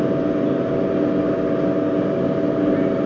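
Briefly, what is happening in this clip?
Steady mechanical hum with several constant tones, unchanging throughout.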